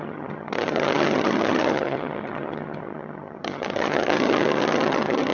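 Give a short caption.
Aerial mascletà by Pirotecnia Valenciana: a loud, dense, continuous barrage of firework shells and salutes bursting overhead.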